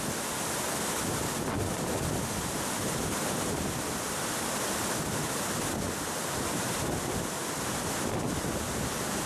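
Waterfall pouring into its plunge pool: a steady rush of falling water. The falls are running full and muddy after rain.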